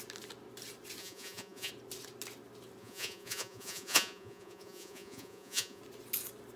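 A deck of cards being shuffled by hand: irregular soft clicks and riffles of the cards, with the sharpest snap about four seconds in.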